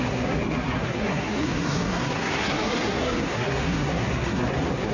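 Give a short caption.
Car driving at road speed: a steady rumble of engine, tyres and wind.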